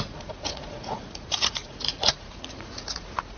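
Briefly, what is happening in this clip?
Hands handling paper and small parts on a desk: a scattering of sharp clicks and taps.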